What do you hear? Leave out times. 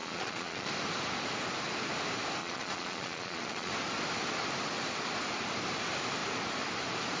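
Fast mountain river rushing over rocks in whitewater rapids: a steady, even rush of water.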